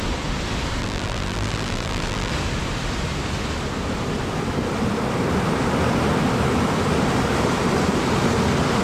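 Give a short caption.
Rushing water of a waterfall and rapids: a steady, even roar.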